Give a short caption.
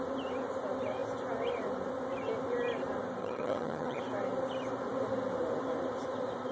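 A large swarm of honeybees buzzing in flight: a steady, dense hum, with single bees whining past the microphone every now and then.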